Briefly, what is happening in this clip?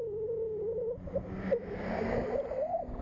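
Off-road 4x4 engine revving as the vehicle ploughs through a flooded, muddy field, with water splashing and sloshing around it. The engine note climbs.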